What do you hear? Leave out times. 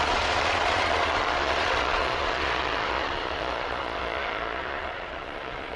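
Boeing 777's twin jet engines at takeoff thrust during the takeoff roll: a loud, steady rush of engine noise with a whine that slowly falls in pitch.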